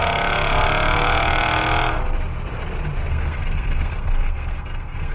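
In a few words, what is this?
truck exhaust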